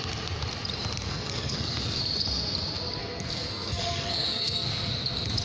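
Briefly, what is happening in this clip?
Basketballs bouncing on a hardwood gym floor, with voices in the background.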